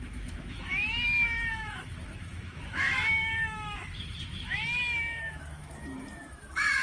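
A cat meowing over and over: four drawn-out meows, each about a second long, rising and then falling in pitch, with a shorter one near the end.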